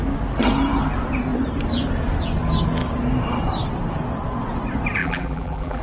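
Small birds chirping in short repeated calls over a steady hum of street traffic, with one sharp knock about half a second in.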